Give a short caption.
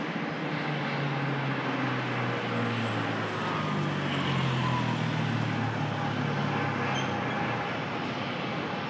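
City street traffic.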